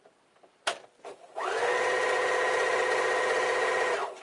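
Electric sewing machine stitching a pair of quilt pieces, running at a steady speed for about two and a half seconds, starting about one and a half seconds in and stopping near the end. Two sharp clicks come just before it.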